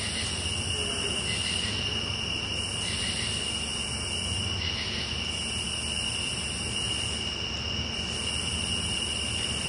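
Insect chorus: a steady high-pitched trill, with a still higher buzzing band that switches on and off about every two seconds.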